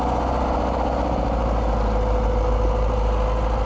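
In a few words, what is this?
truck engine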